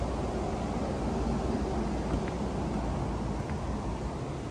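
Steady rushing noise of Multnomah Falls, an even, unbroken roar of falling water.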